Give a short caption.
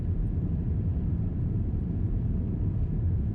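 Cabin noise of a Boeing 787-8 moving on the ground: a steady low rumble from the engines and airframe.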